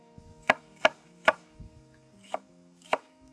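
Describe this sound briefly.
Chef's knife dicing a red onion on a wooden cutting board: about nine sharp knocks of the blade striking the board, unevenly spaced.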